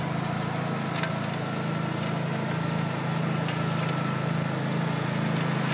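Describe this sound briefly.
The Briggs & Stratton Vanguard V-twin engine of a Meccanica Benassi FOX 95 flail mower runs steadily under load as the flail rotor cuts through tall grass and weeds.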